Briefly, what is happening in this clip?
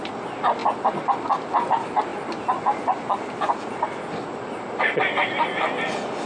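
Chickens clucking.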